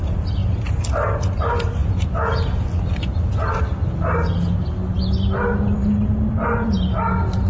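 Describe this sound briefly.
An animal calling in short, evenly pitched calls, repeated in runs of several at a time, over a steady low hum.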